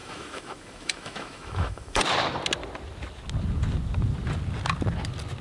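A single 5.56 mm rifle shot firing a 55-grain round, about two seconds in, with a short echo trailing off after it.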